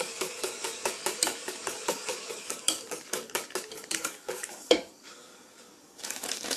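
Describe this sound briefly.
Wire whisk beating thin batter in an enamel bowl, its wires clicking and scraping against the bowl in quick repeated strokes.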